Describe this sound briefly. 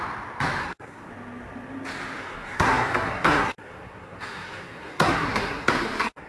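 Bare feet and hands thudding onto foam floor mats during tumbling moves such as round-offs and back handsprings.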